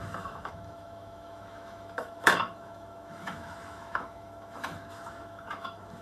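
A hand plane on a shooting board shaving the mitred end of a picture-frame stick, its quick strokes dying away within the first second. Then a few scattered wooden knocks and clicks as pieces and the plane are handled on the bench, the loudest a single sharp knock about two and a half seconds in.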